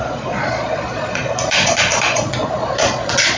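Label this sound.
RC transmitter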